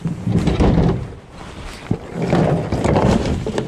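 Pickup truck tailgate being opened, with a sharp knock about a second in and another about two seconds in, and rustling and clatter of gear being handled in the truck bed.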